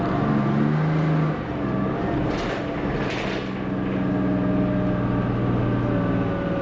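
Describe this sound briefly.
Interior of a 1985 Flyer D901A city bus under way: its Detroit Diesel 6V71N two-stroke V6 diesel runs steadily, its note stepping up and down in pitch several times, with scattered rattles and knocks from the body and fittings.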